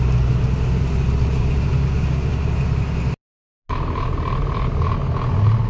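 Heavy goods truck's diesel engine running, heard from inside the cab while driving. The sound cuts out for about half a second near the middle, and afterwards a steady high whine sits over the engine.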